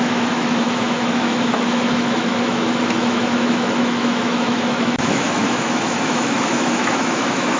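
Steady rushing background noise with a low hum. The hum stops abruptly about four and a half seconds in, where the rushing turns brighter. A small click comes right at the start.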